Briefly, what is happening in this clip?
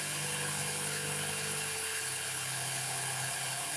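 Electric palm trim router running at high speed, its small bit cutting freehand lettering into beech wood.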